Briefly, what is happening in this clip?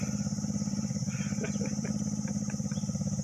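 Small single-cylinder underbone motorcycle engine running steadily at low revs, with an even, rapid beat.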